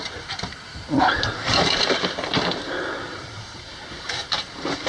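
A sharp knock as a wooden explosives-box board is put down on rock, followed by irregular scraping, crunching and clicks of handling and moving over loose rock rubble.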